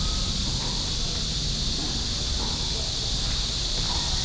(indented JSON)
{
  "title": "陽明運動公園, Taoyuan City - tennis court",
  "date": "2017-07-15 18:56:00",
  "description": "Walking in the tennis court, Cicadas, sound of birds, Traffic sound",
  "latitude": "24.98",
  "longitude": "121.31",
  "altitude": "109",
  "timezone": "Asia/Taipei"
}